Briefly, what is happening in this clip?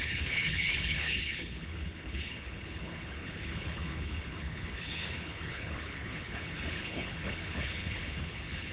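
Freight train cars rolling past close by: a steady heavy rumble of wheels on rail, with a high-pitched wheel squeal that comes and goes several times.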